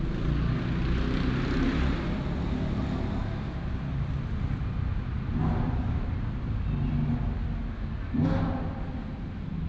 walking in the Park, Traffic sound
Taichung City, Taiwan